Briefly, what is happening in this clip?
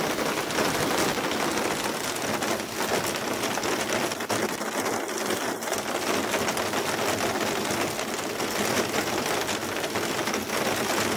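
Hailstorm with heavy rain: hailstones and rain pelting terracotta roof tiles and the ground in a dense, steady clatter of countless small impacts.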